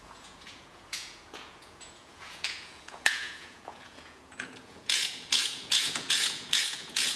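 Ratchet wrench clicking in quick back-and-forth strokes on the front hub nut of a VAZ-2110, about two to three clicks a second from about five seconds in, after a few scattered clicks and knocks.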